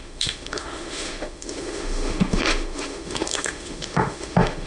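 Close-miked crunchy biting and chewing of battered fried honey walnut shrimp, with a few sharp crunches: one about half a second in, one in the middle and two near the end.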